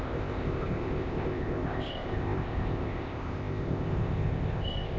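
Helicopter circling overhead, a steady low drone of rotor and engine, its low hum growing stronger about four seconds in.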